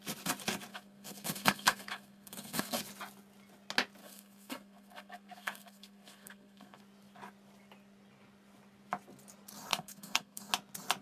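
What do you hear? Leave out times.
A kitchen knife slicing through cabbage on a plastic cutting board in quick strokes.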